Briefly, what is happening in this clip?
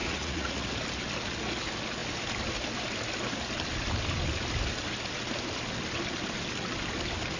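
Small garden-pond waterfall splashing steadily as water spills over stacked stones into the pond. A few brief low rumbles come through underneath it.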